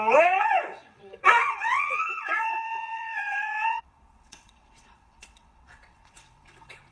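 Husky howling and yowling in two drawn-out calls that bend up and down in pitch, the first ending about half a second in and the second, higher one cutting off abruptly about three and a half seconds in. Only faint ticks follow.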